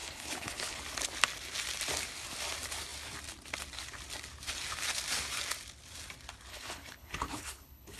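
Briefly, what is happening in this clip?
Bubble wrap and foam packing peanuts crinkling and rustling as hands dig through a cardboard box and pull out a bubble-wrapped item.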